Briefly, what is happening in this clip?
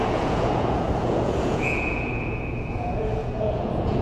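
Ice hockey rink play.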